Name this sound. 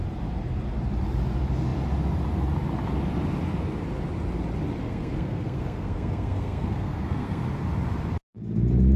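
traffic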